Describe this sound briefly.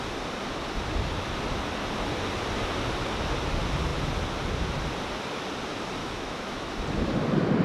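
Ocean surf breaking and washing up the beach.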